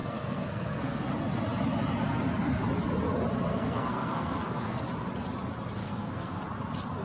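Steady road traffic noise, swelling louder as a vehicle passes about one to four seconds in. Short high chirps come every couple of seconds.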